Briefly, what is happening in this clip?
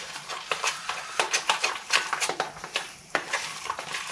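Thick overnight-oats mixture (oats, protein powder, milk, chia seeds, yogurt) being stirred in a plastic tub: a continuous run of wet scraping and small clicks of the utensil against the tub.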